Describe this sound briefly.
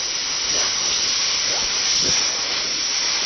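Hot steel being quenched in water, hissing and sizzling steadily with scattered small crackles.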